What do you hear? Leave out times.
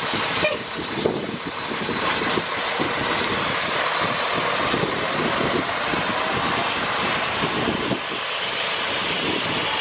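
Mack E7 turbo-diesel inline-six of a 2006 Mack CXN truck tractor running as the truck pulls away across a gravel yard. A faint whine rises and falls over the engine note, and the overall level dips briefly a few times.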